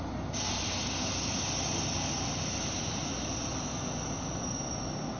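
A sudden hiss of compressed air venting from a Kobe Electric Railway train, starting about half a second in and slowly dying away, over a steady low rumble.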